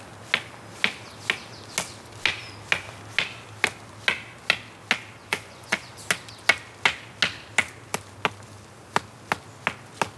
wülfrath, hammerstein, zeittunnel, eingang - wülfrath, hammerstein, zeittunnel, vor eingang
frühjahr 07 morgens - steinhaufen und bearbeitung von steinen am "zeittunel"
project: :resonanzen - neandereland soundmap nrw - sound in public spaces - in & outdoor nearfield recordings
June 2008